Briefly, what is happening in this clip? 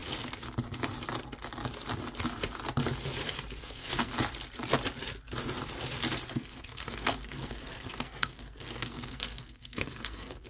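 Clear plastic bag crinkling and rustling as a hand rummages in it and pulls out beaded jewelry, with a steady run of sharp crackles.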